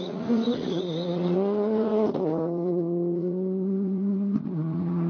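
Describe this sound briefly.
Ford Fiesta rally car engine at full throttle, revving hard and climbing through several quick upshifts.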